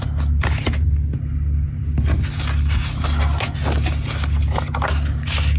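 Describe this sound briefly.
Paper and cardstock pieces rustling, sliding and tapping as they are shuffled and rearranged by hand on a cutting mat, with a few sharp taps scattered through, over a low steady hum.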